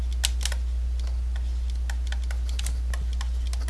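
A stylus tapping and clicking on a tablet as words are handwritten: many short, irregular clicks over a steady low electrical hum.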